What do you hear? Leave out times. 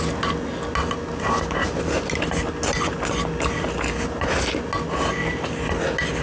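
Eating spicy stir-fried instant noodles: chewing and biting, with utensils clicking and clinking against the bowl again and again.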